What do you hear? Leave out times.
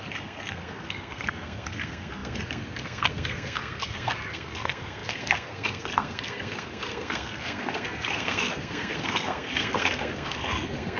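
Seawater surging through a flooded lane, rushing and splashing.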